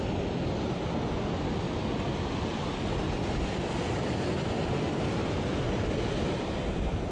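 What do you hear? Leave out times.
Ocean surf breaking on the beach.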